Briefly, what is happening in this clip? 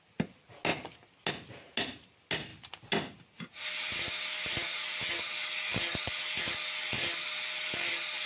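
A long hand blade chopping and shaving a wooden stick on a block: a string of sharp knocks and scrapes.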